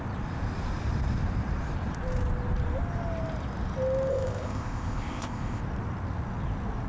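A mourning dove cooing: a low note that steps up into a higher held note, then a shorter falling note, over a steady low outdoor rumble. A single sharp click comes about two-thirds of the way in.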